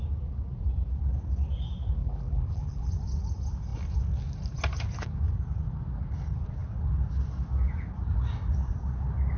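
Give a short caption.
Outdoor background sound: a steady low rumble with faint bird chirps and a steady high whine.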